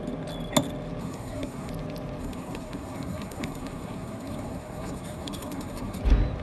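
Melamine sponge rubbing over an iPhone LCD's glass to lift leftover polariser glue: quiet rubbing with small ticks, over a steady electrical hum. A sharp click about half a second in and a dull knock near the end.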